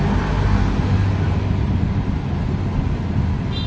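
Steady low background rumble with a hum, and two short high chirps near the end.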